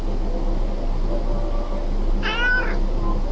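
A Maine Coon cat meows once, a short high call about two and a half seconds in, over a steady low hum.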